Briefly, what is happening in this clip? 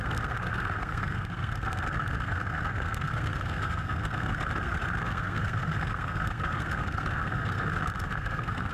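Freefall wind rushing over a helmet-mounted camera's microphone, a loud, steady roar with a whistling tone above it that swells briefly a few times.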